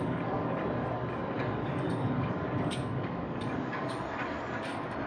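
Flywheel-driven mechanical power press running with a steady drone and a constant hum, with a sharp metallic clank about once a second as the press strokes on steel sprocket parts. The loudest clanks come near the end.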